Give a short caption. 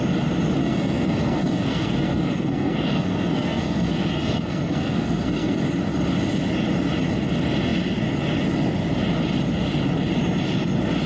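Airbus H145M helicopter running on the ground: the twin turbine engines whine and the main rotor and enclosed fenestron tail rotor turn, all at a steady pitch and level.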